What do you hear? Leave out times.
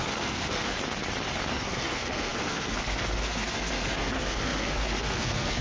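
Steady heavy rain falling on a street covered in hailstones during a thunderstorm.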